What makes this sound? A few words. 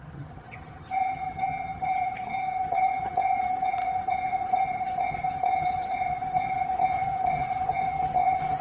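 crossing bell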